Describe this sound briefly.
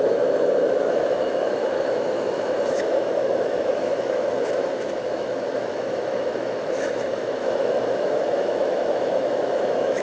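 Marpac Dohm DS white noise machine running on its high speed: the steady rushing noise of its internal fan moving air through the vents, with a few faint clicks.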